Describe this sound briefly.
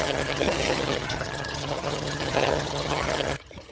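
Wooden spoon stirring chunks of half-cooked mutton with spice powders and garam masala in a pot.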